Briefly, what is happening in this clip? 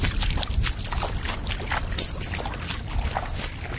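Feet wading through ankle-deep shallow seawater: a steady run of small splashes, sloshes and drips.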